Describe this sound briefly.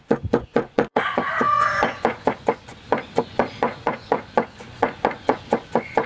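Knife chopping garlic cloves on a wooden cutting board.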